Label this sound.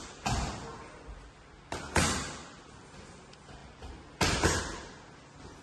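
boxing punches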